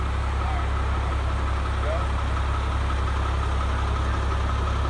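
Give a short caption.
Steady, loud low hum of an idling vehicle engine.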